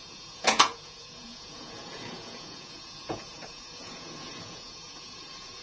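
A sharp double knock about half a second in, then a lighter click a few seconds later, over a steady faint hiss.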